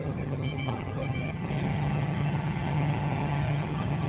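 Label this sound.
motorcycle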